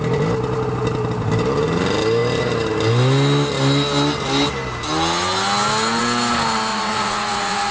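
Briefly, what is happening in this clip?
Vintage Polaris snowmobile's two-stroke engine being ridden, revving up and easing off again and again.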